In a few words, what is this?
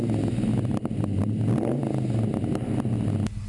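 truck engine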